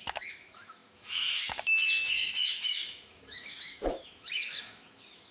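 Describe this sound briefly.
A flock of cockatiels chattering with repeated chirps and short whistled calls, with wings flapping.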